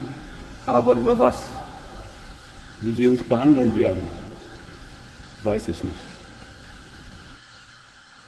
Echos unter der Weltkuppel 09 GroßerHörsaal Echos unter der Weltkuppel
Hamburg, Germany, November 2009